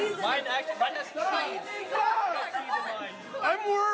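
Chatter: several people talking and calling out over one another.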